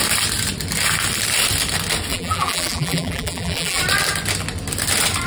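Clear plastic wrap crinkling and rustling in irregular bursts as it is pulled off a new baseball bat.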